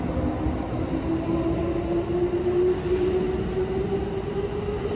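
Kintetsu electric train moving along the platform: rumble of wheels on rail under a steady motor whine that rises slowly in pitch as the train gains speed.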